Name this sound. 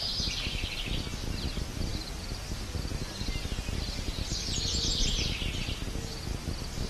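songbird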